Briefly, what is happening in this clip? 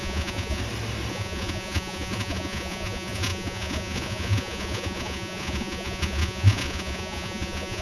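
Steady low mechanical rumble.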